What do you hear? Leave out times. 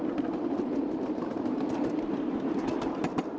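Ride-on miniature railway train running steadily, heard from aboard: continuous wheel-on-rail running noise with a steady low hum and a few scattered clicks from the track.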